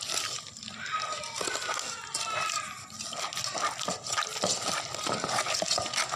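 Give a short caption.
Wire whisk beating thick martabak batter of flour and water in a bowl.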